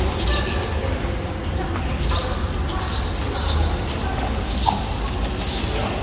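Short high chirps repeating about every half second to a second, over a steady low hum.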